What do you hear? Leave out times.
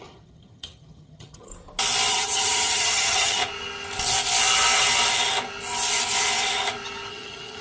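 A wood lathe runs with a steady hum while a turning gouge cuts the face of a segmented Kruing and Sungkai wood blank in several passes, with short pauses between cuts.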